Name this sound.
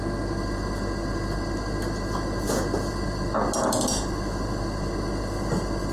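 mallet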